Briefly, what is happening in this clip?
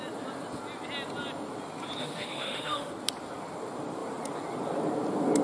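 Open-air ambience at a cricket ground.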